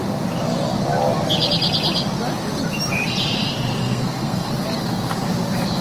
Humboldt Park Lagoon, Chicago, IL, USA - 20160718 194705
July 2016